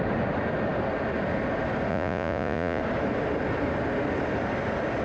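Steady jet engine and airflow rumble heard from inside a military jet's cockpit, even and unbroken.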